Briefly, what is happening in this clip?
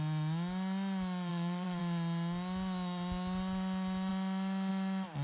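Chainsaw cutting into the trunk of a large dead Douglas fir during felling.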